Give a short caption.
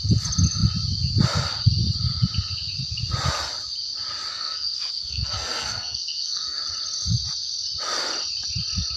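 Night insect chorus.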